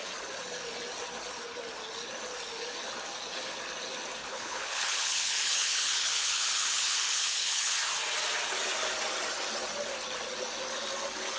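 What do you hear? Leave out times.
Electric power tool running fully submerged in a bucket of water, its motor whining steadily while the spinning head churns and splashes the water.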